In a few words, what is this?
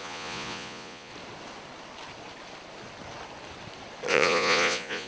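elephant seal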